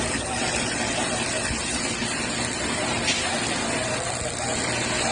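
Stick (arc) welding on steel: the arc's steady crackle and hiss as a bead is laid, with a brief sharp pop about three seconds in.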